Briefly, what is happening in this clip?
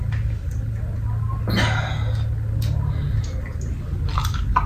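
Dungeness crab shell cracked and picked apart by hand: scattered sharp cracks and clicks.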